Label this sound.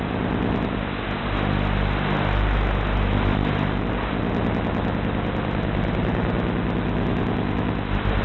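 RC aircraft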